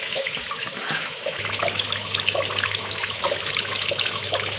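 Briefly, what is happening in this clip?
Small cement tabletop fountain: thin streams of water trickling and splashing down into a pebble-filled basin.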